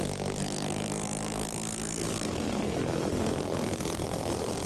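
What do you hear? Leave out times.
A pack of racing mini bikes, their small engines running hard at speed.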